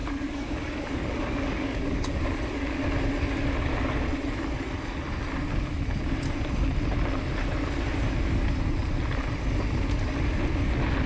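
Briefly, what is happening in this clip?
A KHS 7500 enduro mountain bike riding fast down a dirt singletrack: wind buffeting the camera microphone and the tyres rolling over dirt, with an even hum underneath and a few sharp clicks as the bike goes over rough ground.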